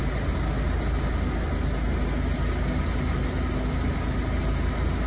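Car engine idling steadily, a low, even rumble heard from inside the car.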